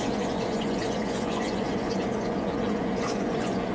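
Water pouring steadily from a plastic measuring cup into a portable fridge's ice-maker water tank, with a few small drips and splashes.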